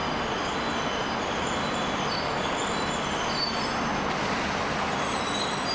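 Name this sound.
train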